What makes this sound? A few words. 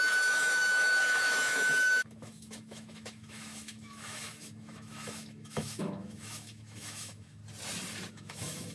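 sprayer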